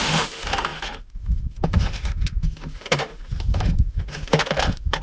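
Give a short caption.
Thin plastic shopping bag rustling and crinkling in irregular bursts as things are pulled out of it and handled.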